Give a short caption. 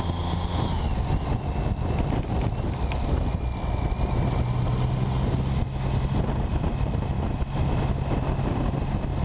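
BMW K75 motorcycle's three-cylinder engine under way, heard from on the bike, its note climbing and falling with the throttle through the bends.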